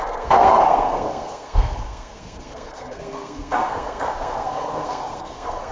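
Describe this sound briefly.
Table tennis balls clicking off bats and tables from several rallies at once, irregular and overlapping, with a few louder knocks, in a large echoing hall. Voices carry across the hall.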